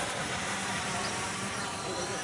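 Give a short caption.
DJI Phantom 3 quadcopter's motors and propellers buzzing, the pitch drifting up and down as the drone comes down onto the grass.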